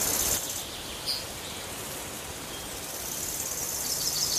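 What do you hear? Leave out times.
Countryside ambience.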